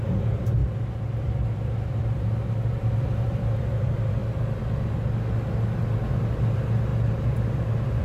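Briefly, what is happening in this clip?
Cabin noise of a Suzuki Wagon R cruising flat out at about 140 km/h: a steady low drone of engine and road noise, with a thin steady tone above it.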